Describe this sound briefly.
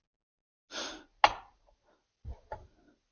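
Dry electric iron knocking and sliding on a cotton shirt, with the fabric being handled: scattered ticks, soft thumps and brief rustles with silence between.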